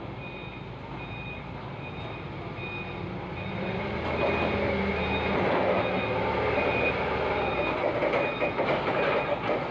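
Forklift running and approaching, its warning beeper sounding as a steady string of short beeps while the engine grows louder from about three and a half seconds in. Rattling knocks toward the end.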